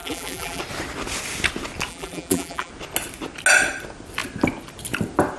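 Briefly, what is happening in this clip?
Chewing of iceberg-lettuce salad with soft crunches, and a metal fork spearing the salad and clinking on the plate in small scattered clicks.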